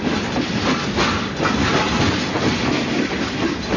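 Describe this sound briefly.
A freight train's cars rolling past at speed, steel wheels clicking and clattering over the rail joints and the crossing.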